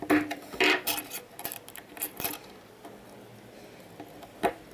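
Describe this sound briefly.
Irregular sharp clicks and clacks of small magnets and 3D-printed plastic parts being handled on a tabletop and pressed into a plastic hexagonal base with a screwdriver.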